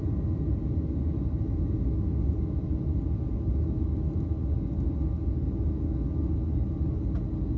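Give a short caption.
Airliner's jet engines spooling up to takeoff thrust.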